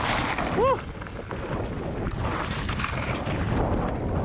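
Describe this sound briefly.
Wind buffeting the microphone over the steady rumble and rattle of a mountain bike riding rough ground, with frequent small knocks.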